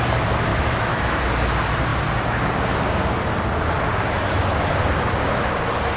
erkrath, hochdahler strasse, autobahn, a3
soundmap: erkrath/ nrw
verkehr auf der A3 aufgenommen morgens im märz 2007 auf einer kleinen autobahnbrücke
project: social ambiences/ - in & outdoor nearfield recordings